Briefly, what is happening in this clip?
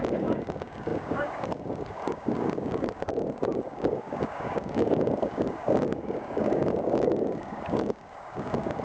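Indistinct voices of players and spectators at a rugby match, talking and calling out over open ground.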